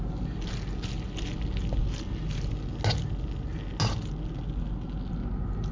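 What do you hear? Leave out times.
Kitchen utensils and dishware handling food while plating stir-fry noodles: a run of light clicks.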